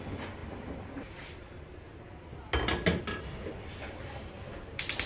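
A cast iron skillet clinking as it is set down on a gas stove's metal burner grate about two and a half seconds in, then a quick run of rapid clicks near the end.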